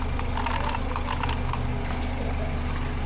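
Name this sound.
plastic toy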